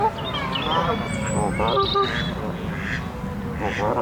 Soundscapes > Nature
A morning recording at Wolseley Nature Reserve, Staffordshire. Zoom H6 Studio, Mono. XY Mics.